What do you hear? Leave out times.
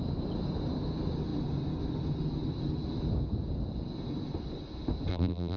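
A velomobile rolling along on asphalt: steady rumble of the tyres and drivetrain coming through the shell, with a thin steady high whine.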